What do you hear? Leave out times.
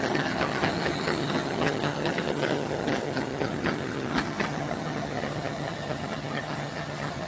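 15-inch gauge miniature steam locomotive running along the track, its wheels clicking over rail joints and pointwork.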